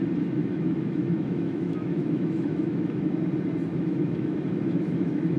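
Steady low roar of a Ryanair Boeing 737's jet engines and airflow, heard from inside the passenger cabin in flight.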